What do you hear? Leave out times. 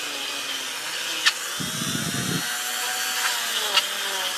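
Dremel rotary tool running with a rubber polishing tip, smoothing the rough edges of holes drilled in a plastic knife sheath.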